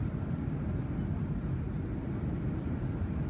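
Boeing 737-800 on its landing roll, heard from inside the cabin: a loud, steady low rumble of the engines and the wheels on the runway.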